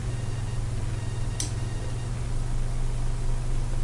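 Steady low hum of room tone, with a single short mouse click about one and a half seconds in.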